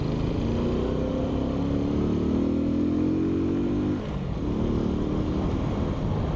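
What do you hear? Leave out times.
Keller Crono 110 scooter's 110 cc engine running under way, with a steady rush of wind noise.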